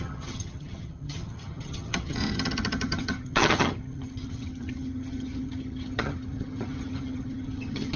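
Wire folding laundry cart rattling as it is wheeled along, with a quick run of clicks partway through and a knock, followed by a steady hum.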